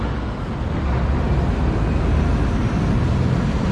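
Steady driving noise from a moving RV: a low rumble of engine and tyres with an even hiss on top.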